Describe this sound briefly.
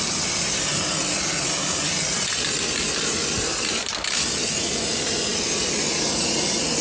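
Aerosol spray paint can hissing as paint is sprayed onto a stove's flexible chimney pipe, in bursts with short breaks over the first two-thirds.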